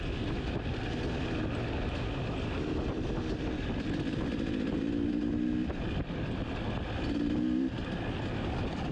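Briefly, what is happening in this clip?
Dirt bike engine revving up and down as it is ridden through tight single track.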